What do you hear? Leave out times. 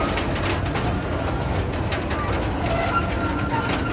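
Steady low rumble of an open-sided passenger ride vehicle moving along, heard from on board, with frequent rattling of its frame and faint children's voices.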